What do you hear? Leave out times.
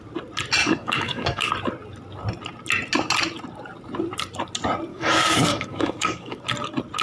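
Close-up eating sounds from people eating chicken by hand: chewing and lip-smacking, with many short, irregular wet clicks and crunches.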